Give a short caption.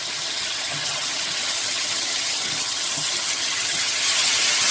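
Diced eggplant, onion and peppers with freshly added tomato sauce sizzling steadily in a nonstick frying pan.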